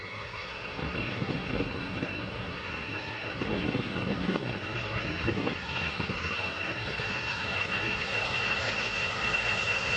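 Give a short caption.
An Airbus A320-family jetliner's twin turbofan engines spool up to takeoff thrust.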